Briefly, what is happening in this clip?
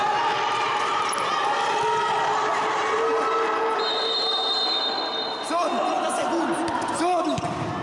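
Many young players and spectators shouting and calling out at once in a reverberant sports hall, with a futsal ball bouncing and being kicked on the wooden court.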